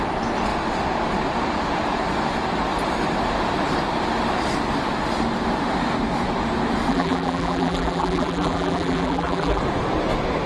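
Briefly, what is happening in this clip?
ChS7 two-section DC electric locomotive passing at speed with a train of mail-baggage cars: a steady loud rumble of wheels on rail and running gear.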